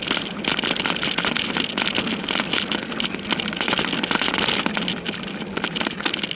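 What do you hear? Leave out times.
Mountain bike ridden over a bumpy dirt trail: continuous rattling and clattering over the rough ground, with tyre and wind noise.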